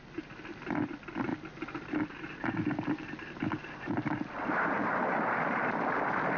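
Glass coffee percolator perking: irregular gurgling spurts as heated water and steam are forced up its glass throat. About four and a half seconds in, a louder steady rushing noise takes over.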